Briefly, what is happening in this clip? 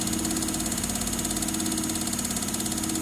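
EPS916 common-rail injector test bench running: its drive motor and high-pressure pump turn at 600 rpm, holding 135 MPa on a Denso injector during a flow measurement.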